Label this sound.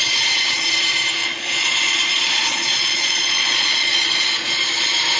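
band saw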